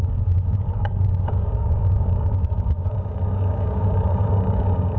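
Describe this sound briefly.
Wind buffeting the microphone of a handlebar-mounted action camera, with rumbling road noise from a moving bike.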